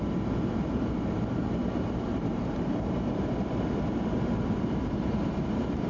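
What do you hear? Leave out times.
Steady engine and tyre noise of a vehicle driving along a snow-covered road, heard from inside the cab.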